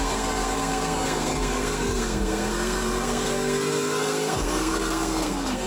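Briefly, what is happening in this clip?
Chevrolet Silverado pickup engine held at high revs during a burnout.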